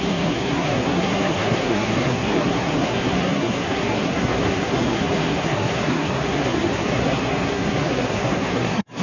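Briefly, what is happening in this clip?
Whitewater rapids rushing steadily over rocks, a continuous loud wash of water.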